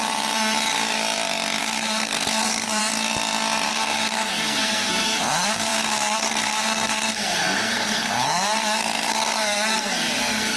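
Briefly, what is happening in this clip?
Two-stroke chainsaws running at high revs while cutting off wooden sticks set in a log. Their engine notes dip and recover again and again as the chains bite into the wood.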